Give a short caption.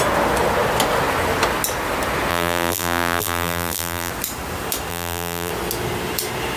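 A thin metal root pick teasing soil out of a bonsai's root ball.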